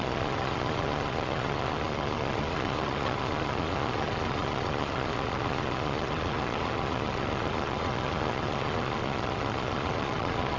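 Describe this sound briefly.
A tractor engine running.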